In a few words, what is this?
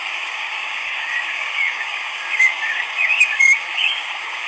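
chirping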